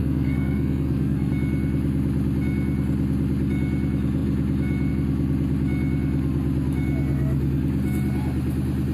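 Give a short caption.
A 1996 Ford Mustang GT's 4.6-litre V8 being started.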